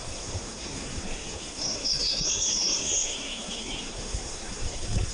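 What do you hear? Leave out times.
A small woodland stream running steadily.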